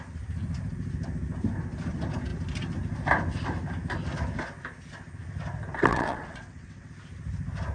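Asian palm civets running and jumping in wire-mesh cages: a few sharp knocks and rattles, the loudest about two-thirds of the way through, over a steady low machine hum.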